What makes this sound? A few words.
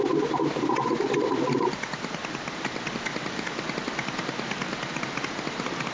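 hookah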